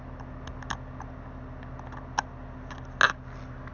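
Toothbrush sterilizer running with a steady low electrical hum, while its plastic case clicks and taps as it is handled, one sharper click about three seconds in.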